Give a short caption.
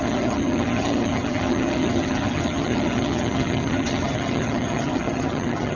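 Overhead garage door opener motor running with a steady hum as it drives the trolley along the rail to reconnect with the released arm during the reset cycle.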